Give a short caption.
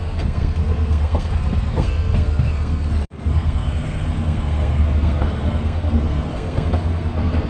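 Passenger train of LHB coaches running on the rails, heard from an open coach doorway: a steady low rumble with the clatter and clicks of the wheels over the track.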